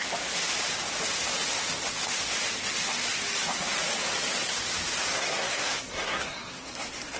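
Plastic wrap and foam packing rustling and rubbing as they are pulled from around a printer, with a few light knocks. It grows quieter about six seconds in.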